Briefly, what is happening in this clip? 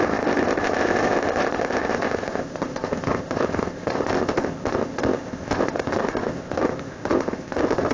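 Fireworks display: rapid-fire volley ("machine-gun") fireworks going off in a dense string of sharp reports together with starmine shells bursting.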